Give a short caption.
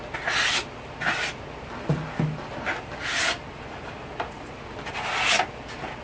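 Thin 3D-printed plastic lithophane lampshade halves being handled and slid over a cloth-covered table: several brief rustling, scraping swishes.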